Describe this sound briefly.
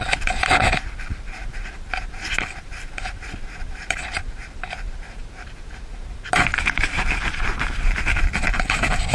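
A dog panting rapidly and steadily, picked up close by a camera strapped to its back.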